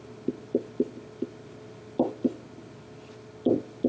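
Pen tapping and knocking on the surface of an interactive whiteboard while writing: about nine short, irregular taps over a faint steady hum.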